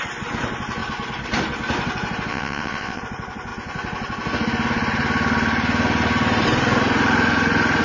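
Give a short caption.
Snowmobile engine running as it is ridden over snow, heard from the rider's seat.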